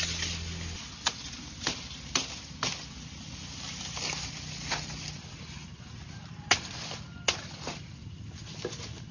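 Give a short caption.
Sugarcane being cut and handled: a scattering of sharp chopping knocks, about eight in all, with rustling of cane leaves between them.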